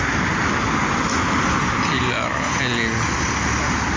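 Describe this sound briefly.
Steady city street traffic: cars driving past, a continuous wash of engine and tyre noise.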